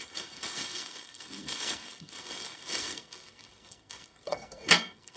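Clear plastic wrapping crinkling and rustling as cookware pieces are pulled out of their bags, with one sharp snap or knock about four and a half seconds in, the loudest sound.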